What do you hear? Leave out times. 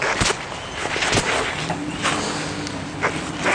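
Steel shovel blade scraping sticky wet clay off the sole of a boot.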